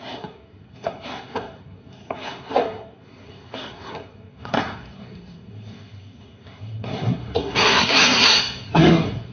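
Kitchen knife slicing a tomato on a plastic cutting board: a run of short cutting strokes, with a sharp click about halfway. Near the end comes a louder rough noise for about two seconds, ending in a sharp knock.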